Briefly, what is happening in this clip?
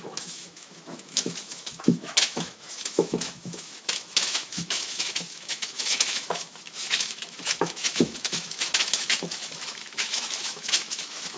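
Bullmastiff puppies scrabbling and shuffling in a plastic dog bed.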